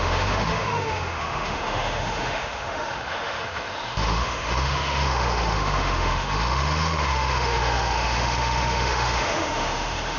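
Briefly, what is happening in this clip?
Kubota M8540 tractor's four-cylinder diesel engine working hard as the tractor pushes earth with a front blade. Its pitch rises and falls again and again as the load and throttle change.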